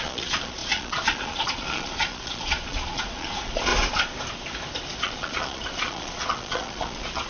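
Two pigs eating from metal bowls: irregular wet chewing and smacking clicks, with snouts now and then knocking the bowls, and one louder knock about four seconds in.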